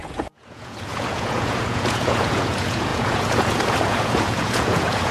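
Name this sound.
water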